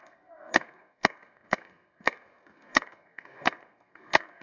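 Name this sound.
paintball gun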